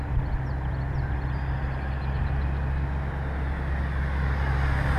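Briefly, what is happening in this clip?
Radio-control Piper J-3 Cub float plane flying at full throttle.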